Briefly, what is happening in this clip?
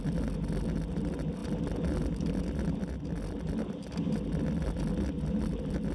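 Steady wind noise buffeting a bicycle-mounted camera's microphone while the bike is ridden along a road, with tyre and road noise underneath.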